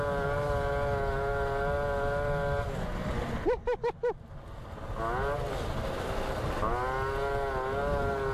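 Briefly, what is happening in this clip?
Two-stroke 50 cc Motobécane Vogue moped engine held at high revs while riding, a steady high-pitched drone.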